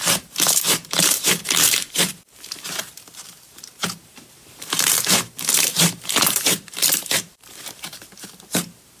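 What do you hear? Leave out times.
Slime being squeezed, kneaded and stretched by hand, making rapid sticky clicks, crackles and squelches in bursts.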